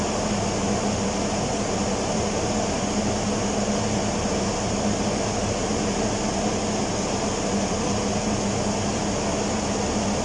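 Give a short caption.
Steady idle hum of a 2002 GMC Yukon's V8 engine, left running to warm up.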